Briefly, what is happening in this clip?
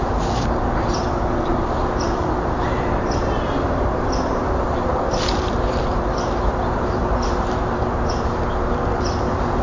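Woodland ambience with birds calling.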